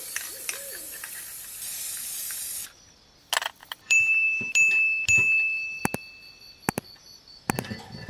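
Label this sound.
aerosol spray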